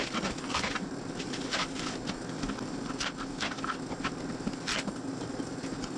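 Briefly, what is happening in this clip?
Chef's knife rough-chopping baby bok choy on a plastic cutting board: about a dozen sharp knocks of the blade on the board, spaced unevenly, some close together.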